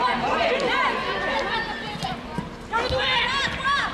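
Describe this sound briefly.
Voices of players and coaches calling out on a soccer pitch during play, in short bursts over open-air background noise.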